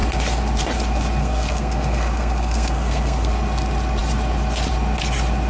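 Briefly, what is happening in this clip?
A steady electrical hum over scattered soft handling noises as the paper pages of a CD booklet are turned.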